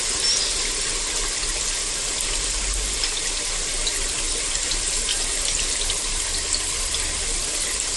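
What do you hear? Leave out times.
Batter-coated Tootsie Rolls deep-frying in hot oil in an electric deep fat fryer: a quiet, steady sizzle with many small pops and crackles.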